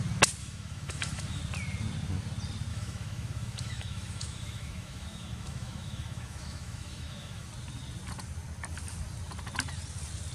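A motor engine running steadily with a low, fast-pulsing drone. A sharp click comes a little under half a second in, with a few weaker clicks and a short chirp later.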